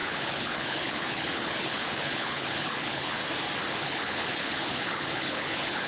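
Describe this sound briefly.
Komori Lithrone LS640 six-colour sheetfed offset press running in production, a steady, even machine noise with no distinct beats or changes.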